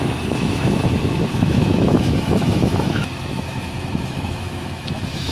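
JCB 3DX backhoe loader's diesel engine running as the machine drives away, under heavy wind buffeting on the microphone. The rumble drops noticeably about halfway through.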